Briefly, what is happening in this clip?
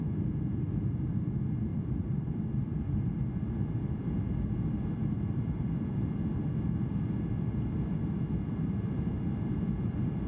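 Steady cabin noise inside a Boeing 737-800 airliner on final approach with its flaps extended: a low, even rumble of engines and rushing air, with several faint steady high-pitched tones over it.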